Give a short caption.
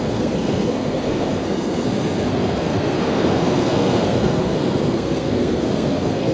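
Heavy ocean surf breaking on the shore, a steady rush of waves.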